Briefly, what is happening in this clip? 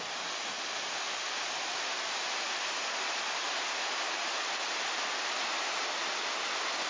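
Large waterfall's steady rush of water pouring over a broad rock face and crashing onto the rocks below.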